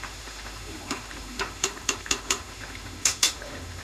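Bread pakora deep-frying in hot oil, sizzling steadily. In the middle there are quick clicks and short squeaks as a slotted steel spoon scoops loose fried batter bits and knocks against the pan, with two louder clicks a little past three seconds in.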